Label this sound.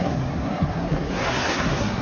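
river waves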